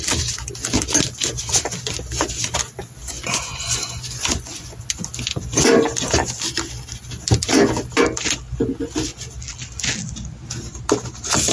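A gloved hand works a plastic electrical connector loose from the hybrid battery cooling-fan motor: scattered small clicks and knocks, with sharper clicks about five and a half and seven and a half seconds in and a rustling scrape near the end.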